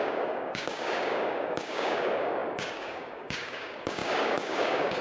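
Aerial fireworks going off in quick succession: sharp bangs, about one a second at first and then faster, over a steady hiss and crackle from the rising shots and glittering bursts.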